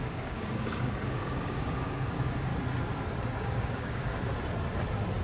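Steady low rumble of road traffic on a nearby road.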